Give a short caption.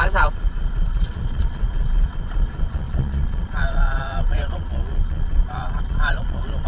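A fishing boat's engine running steadily: a low drone with a fast, even pulse that holds throughout.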